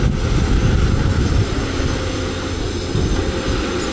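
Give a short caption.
CAT 320D excavator's diesel engine running under digging load with a steady hydraulic whine, while the bucket scrapes and knocks against breccia rock.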